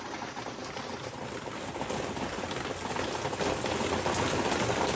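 Torrential rain falling onto a flooded garden path and lawn, a dense steady hiss of drops hitting standing water, growing gradually louder.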